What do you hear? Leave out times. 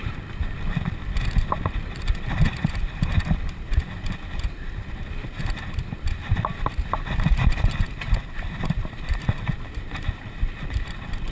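Bicycle rattling and knocking over rough ground, with irregular thumps over a steady rumble.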